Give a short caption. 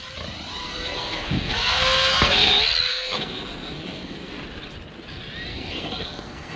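Electric RC monster truck, a Traxxas Stampede 4x4, driving on dirt: motor and drivetrain whine rising and falling in pitch with the throttle.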